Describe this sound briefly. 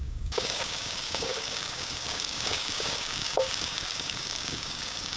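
Pieces of mackerel tuna in a spicy sauce sizzling in a frying pan over a campfire, with a spatula stirring and knocking against the pan in scattered sharp clicks.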